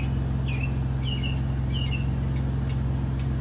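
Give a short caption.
Steady low hum of an idling car engine.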